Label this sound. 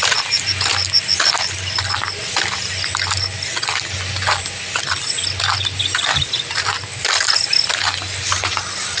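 footsteps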